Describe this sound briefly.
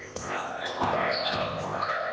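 Basketball game on a hardwood gym floor: the ball bouncing repeatedly, with players' indistinct shouts and calls. It all echoes in a large hall.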